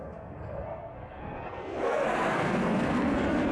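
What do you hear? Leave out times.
Two military jets on a low formation pass.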